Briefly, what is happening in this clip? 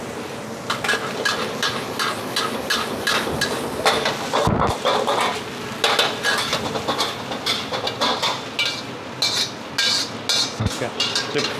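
Fried rice (nasi goreng) being tossed and stirred in woks over high flame, drying the rice and giving it a smoky edge. Metal spatulas scrape and clang against the woks in quick, irregular strikes over a steady sizzle.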